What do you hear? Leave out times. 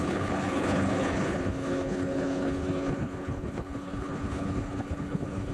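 Mercury 50 hp two-stroke outboard running at speed, heard from aboard with a rush of wind and water.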